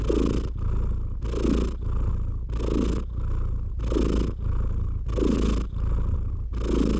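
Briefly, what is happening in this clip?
Cat purring steadily.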